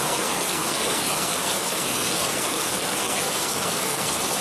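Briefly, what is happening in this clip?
Steady, unchanging rain-like hiss that runs on evenly without breaks.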